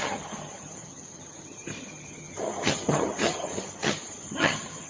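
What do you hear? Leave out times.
Steady, high-pitched drone of forest insects.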